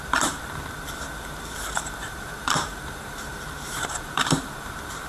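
Hockey trading cards being flicked one at a time through a hand-held stack, giving three short, sharp card snaps, the loudest near the middle.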